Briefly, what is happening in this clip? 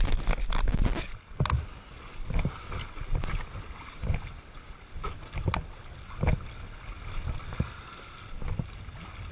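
Water sloshing and slapping at the waterline, with irregular low thuds and gusts of wind on the microphone.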